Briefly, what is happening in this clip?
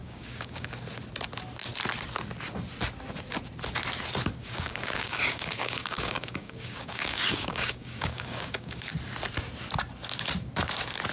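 Rustling and crinkling of a zippered DVD binder's sleeves as its pages are handled and turned, with many short clicks and scrapes.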